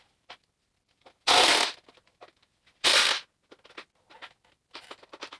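Cordless impact wrench hammering in three short bursts of about half a second each, loosening the clamp nuts that hold a tractor's adjustable rear rim to its wheel center, with faint clicks between bursts.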